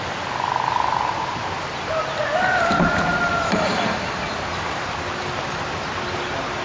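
A rooster crowing in the background, one drawn-out call of about two seconds. Partway through it come two sharp clicks less than a second apart, as the hatchback's tailgate is unlatched.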